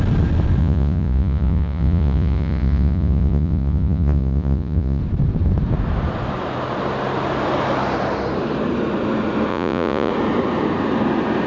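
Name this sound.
military truck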